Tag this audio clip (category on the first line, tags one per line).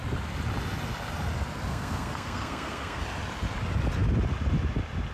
Sound effects > Vehicles
car
outside